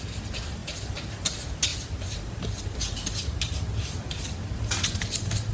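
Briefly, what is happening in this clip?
Paintbrush working on paper: faint, irregular short scratches and taps, over a steady low rumble.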